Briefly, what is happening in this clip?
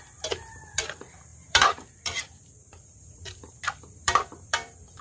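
Metal spatula scraping and knocking against a steel wok as chunks of goat meat in tomato sauce are stirred, in sharp irregular clicks.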